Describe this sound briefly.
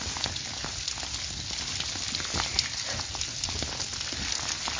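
Light rain pattering: a faint steady hiss with many small scattered ticks.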